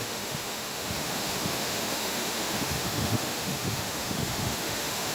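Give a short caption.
Tall waterfall pouring onto rocks: a loud, steady rush of falling water.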